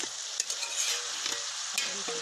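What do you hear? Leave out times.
Cauliflower and cabbage frying in oil in an iron kadai, sizzling steadily. Several sharp metallic clinks come from the steel plate lid and a ladle against the pan.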